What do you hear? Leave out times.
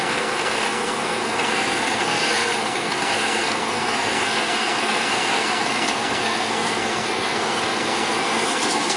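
Kobelco hydraulic excavator's diesel engine running steadily while it digs and loads soil.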